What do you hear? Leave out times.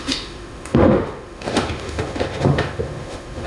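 Metal mason jar lid being set on a glass jar and screwed down by gloved hands, sealing in the just-boiled water: scattered clinks and knocks.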